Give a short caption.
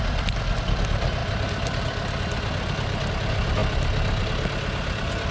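Diesel engine of a Thaco truck overloaded with acacia logs, running under load as it moves over rough ground.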